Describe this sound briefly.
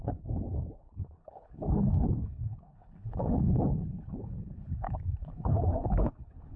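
Lake water splashing and sloshing over a GoPro as the swimmer's camera dips in and out of the surface, turning muffled and gurgling while it is under.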